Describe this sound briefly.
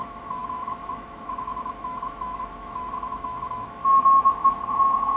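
Morse code (CW) signal received on the 40-metre amateur band through an ELAD FDM-S2 software-defined receiver: a high-pitched beep keyed rapidly into dots and dashes over band noise and fainter steady carrier tones.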